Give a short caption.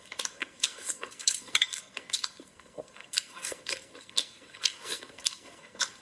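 Close-up eating sounds: steady chewing and lip-smacking on braised chicken, a run of small wet clicks, broken by several longer slurps.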